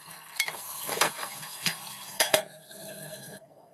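Mutton gravy sizzling in a large aluminium pot as a wooden spatula stirs it, with a few sharp knocks and scrapes of the spatula against the pot. The sizzle drops away near the end.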